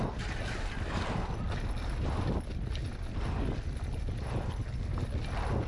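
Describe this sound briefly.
Mountain bike descending a rough dirt singletrack at speed: a steady wind rumble on the microphone, with the bike clattering over the ruts in an uneven repeating rhythm.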